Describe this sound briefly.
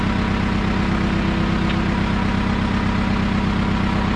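An engine idling steadily.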